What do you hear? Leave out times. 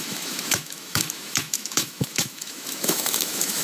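Wooden baton knocking on the spine of a Condor Bushlore knife, batoning the blade down through a small trunk.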